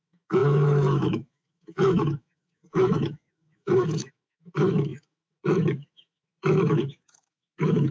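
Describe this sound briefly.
Male lion roaring: two long, deep moaning roars that rise and fall in pitch.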